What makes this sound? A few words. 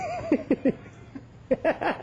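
airbag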